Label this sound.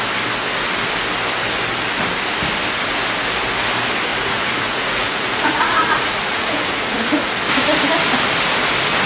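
rain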